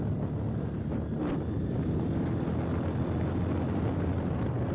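Motorcycle running at steady road speed, its engine rumble mixed with heavy wind noise on the microphone. One brief click comes about one and a half seconds in.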